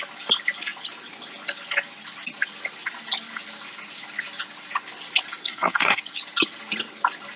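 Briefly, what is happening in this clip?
Small handling sounds of fingers working a bent wire paperclip, thread and a tube of super glue on a tabletop: scattered light clicks and ticks.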